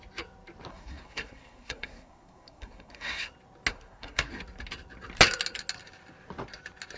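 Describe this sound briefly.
Small metal ID tags on kittens' new collars jingling and clicking as the kittens move and play, with light scratching and rubbing. The clicks come in scattered irregular clusters.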